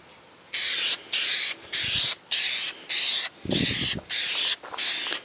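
Aerosol spray can of Krylon Fusion flat black paint hissing in short, even bursts, about ten of them, each under half a second with brief gaps between, starting about a second in as a coat is sprayed on.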